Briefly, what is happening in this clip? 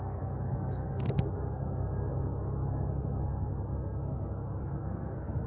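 Steady low road and engine rumble inside a car travelling at highway speed, with a few faint clicks.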